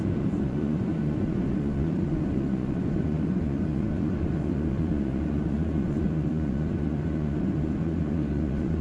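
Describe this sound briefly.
Steady cabin drone of a Boeing 737-800 in flight, heard from inside the cabin: its CFM56-7B turbofan engines and the rushing airflow make an even low rumble, with a faint steady high whine above it.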